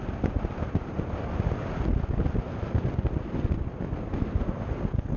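Wind buffeting the microphone of a camera riding along on a moving road bicycle: a steady, gusty low rumble that rises and falls in level.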